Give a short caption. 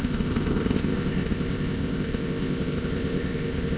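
Škoda 120's rear-mounted four-cylinder engine running through a homemade exhaust, heard at the tailpipe.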